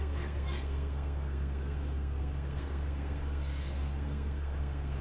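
Truck engine and road noise heard from inside the cab while driving, a steady deep drone. A short hiss comes near 4 s in.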